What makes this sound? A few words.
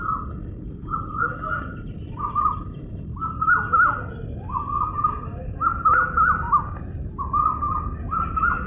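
bird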